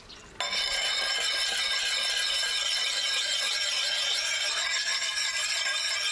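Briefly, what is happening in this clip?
Axe blade being honed by hand with a wet whetstone: a continuous rasping scrape laced with steady high ringing tones from the steel.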